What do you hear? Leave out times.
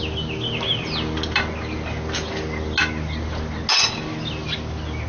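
Metal clinks of a wrench and a Carter fuel pump being unbolted from a Willys 4-134 engine block.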